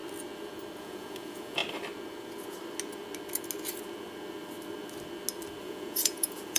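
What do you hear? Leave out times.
Thin spot-welded metal strips clinking and scraping as they are handled and pried apart with pliers: a scattering of short, sharp metallic clicks over a steady background hum.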